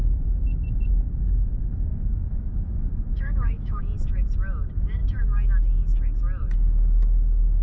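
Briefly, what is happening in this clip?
A car's engine running with a steady low rumble, heard from inside the cabin.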